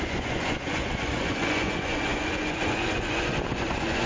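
Steady engine hum and road noise heard from a moving motorcycle, with wind on the microphone and a faint whine that rises slightly in pitch partway through.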